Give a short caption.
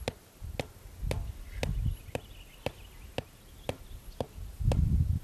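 32 oz rubber mallet striking the head of a 12-inch steel tent stake, driving it into hard, compacted dirt.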